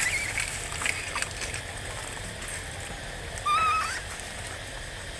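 Baby pig-tailed macaque giving two short, high squealing cries about four seconds apart, the first dipping and then rising in pitch, with light rustling of dry leaves in between.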